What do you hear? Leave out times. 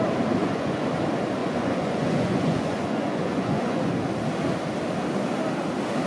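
Steady rush of ocean surf breaking, with wind on the microphone.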